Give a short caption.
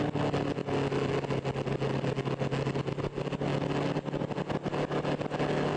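Motorcycle engine running at road speed, heard from on board with a steady rush of wind; the engine note steps up and down a few times as the throttle changes.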